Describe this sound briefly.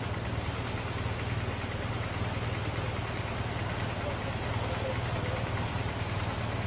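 Steady low engine hum and road noise from a slow-moving convoy of cars and police motorcycles.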